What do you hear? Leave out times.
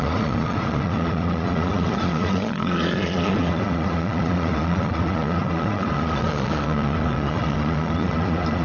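Articulated trailer truck on the move: a steady, loud rumble of engine and road noise.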